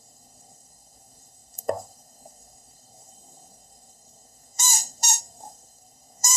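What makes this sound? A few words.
squeaky toy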